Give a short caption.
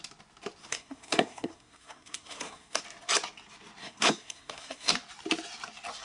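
Cardboard box being unboxed by hand: a string of taps, knocks and scrapes as the box is handled and opened.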